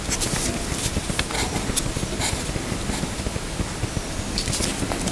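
Pen nib scratching on paper in short, faint, irregular strokes while drawing.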